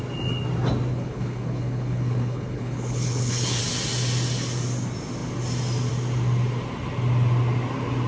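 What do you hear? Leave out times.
Sydney Trains double-deck electric train departing.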